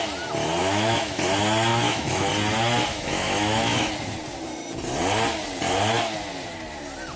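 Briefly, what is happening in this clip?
Small petrol engine running at high speed.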